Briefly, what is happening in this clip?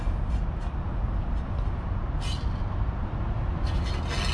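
A cat eating from a stainless-steel dish close up: clusters of wet chewing, licking and clicks against the metal come and go.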